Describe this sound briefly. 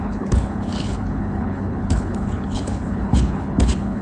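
Craft knife blade slicing through molded kinetic sand: a run of short, crisp scraping strokes, one after another at an uneven pace.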